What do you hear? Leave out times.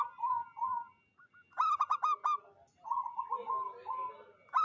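Zebra dove (perkutut) singing: phrase after phrase of rapid staccato cooing notes, with short pauses between the phrases.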